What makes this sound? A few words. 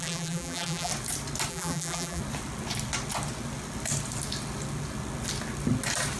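slime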